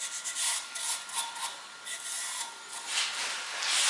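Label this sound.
wood rubbing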